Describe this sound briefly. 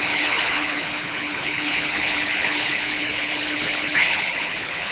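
Stainless steel automatic deep fryer machine running: a steady hiss with a low motor hum, and a few sharp clicks as control-panel buttons are pressed.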